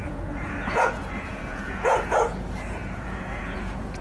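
A dog barking: one short bark about a second in, then two quick barks about a second later.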